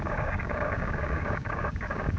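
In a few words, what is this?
birds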